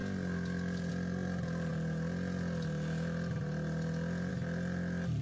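Drag-race motorcycle engine held at steady high revs at the start line, then the throttle drops back to a rough, uneven low-rev idle a little over four and a half seconds in.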